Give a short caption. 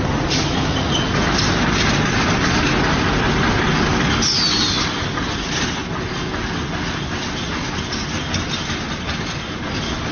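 An automatic folder gluer for corrugated cartons running: a steady mechanical clatter of its belts and rollers, with scattered clicks and knocks.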